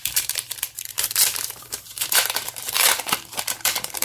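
Foil booster-pack wrapper crinkling in the hands as the trading-card pack is opened and the cards are worked out, in irregular sharp crackles.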